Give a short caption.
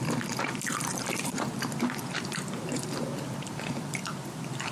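Wet chewing and lip smacking of a mouthful of soft lasagna in cheese sauce, a steady run of quick sticky clicks and squelches.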